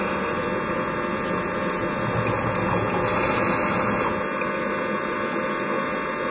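Steady electrical hum and hiss from an underwater video camera's own recording noise, with no other sound. About three seconds in, a louder high hiss lasts about a second.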